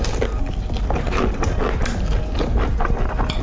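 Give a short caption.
A person biting and chewing a crispy breaded fried chicken wing: irregular crunches and small clicks from the fried coating.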